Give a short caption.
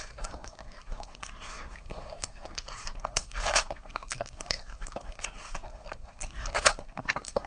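A person chewing and crunching close to a clip-on microphone, eating turkey meat and fufu in okra soup, with sharp crunchy clicks scattered throughout.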